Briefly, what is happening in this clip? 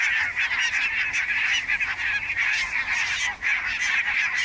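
A large flock of geese honking without pause, a dense chorus of many overlapping calls.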